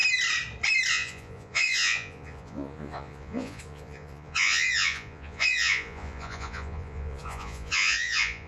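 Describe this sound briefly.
Alexandrine parakeets calling.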